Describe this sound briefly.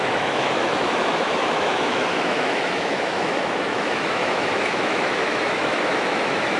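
Steady rush of water pouring over a dam spillway and tumbling through rocky rapids below it.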